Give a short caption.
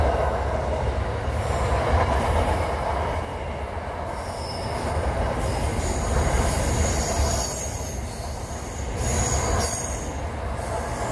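Container freight train wagons rolling past close by, a continuous deep rumble and rattle of steel wheels on rail. Thin high-pitched wheel squeal rises over it in the later part.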